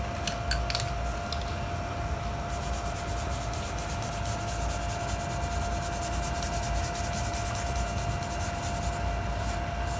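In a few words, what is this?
pencil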